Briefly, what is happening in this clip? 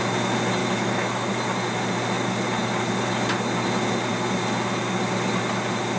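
Metal lathe running with a steady hum while a cutting tool turns down a bolt head, throwing off chips.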